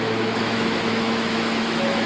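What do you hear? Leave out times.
A New York City subway F train standing at the platform with its doors open, its cars giving off a steady hum with a strong low tone over an even noise, typical of their ventilation and electrical equipment running.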